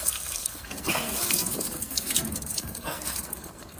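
Water splashing and dripping off a stringer of catfish as it is hauled up out of the lake, with irregular splashes through the lift.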